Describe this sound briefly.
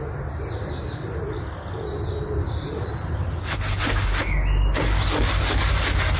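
A shovel scraping and turning a gravelly concrete mix on a tarp.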